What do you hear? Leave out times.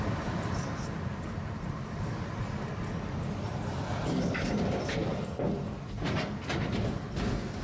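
Steady road and engine noise inside a car's cabin as it drives over the floating bridge deck.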